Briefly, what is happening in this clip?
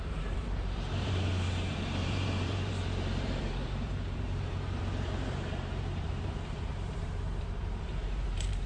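Semi-truck tractor's diesel engine running steadily, heard from inside the cab as the tractor drives slowly through the yard without its trailer, with a few faint clicks.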